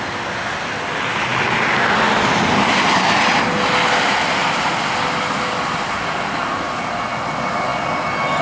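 Steady outdoor vehicle rumble with a rushing swell that peaks about three seconds in, then eases.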